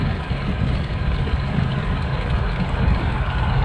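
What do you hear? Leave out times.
Wind rumbling on the microphone and road noise from a bicycle being ridden.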